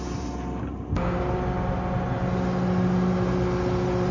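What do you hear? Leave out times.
Volvo TD61ACE six-cylinder turbodiesel of an Åkerman H7Mc wheel excavator running steadily while the machine works snow with its bucket.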